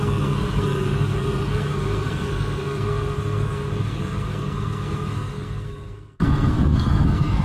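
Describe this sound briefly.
1988 Fiat 640 tractor's four-cylinder diesel engine running steadily under load while it drags a laser land leveller through the soil, fading as it pulls away.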